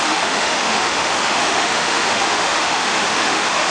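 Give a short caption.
The Bigăr waterfall's water falling: a steady, even rush that does not change.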